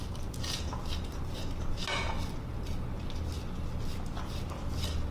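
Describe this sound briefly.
A dog eating pieces of meat off ceramic plates: wet chewing and licking, with the plates clinking and scraping on a hardwood floor.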